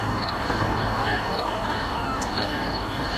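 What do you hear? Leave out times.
Small birds chirping over and over above a steady low rumble and hum.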